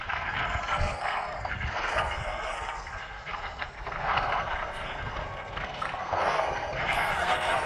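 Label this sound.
skis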